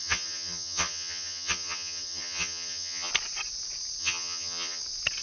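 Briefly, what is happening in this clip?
A steady, high-pitched insect drone.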